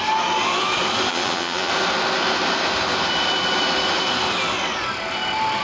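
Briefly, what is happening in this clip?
Treadmill DC motor driving a round-column mill/drill.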